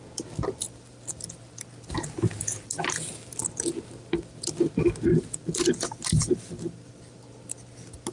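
Poly burlap mesh crinkling and rustling as a petal is handled and fastened to a plastic canvas cross form, with scattered sharp plastic clicks. The crackling starts about one and a half seconds in and dies away about six and a half seconds in.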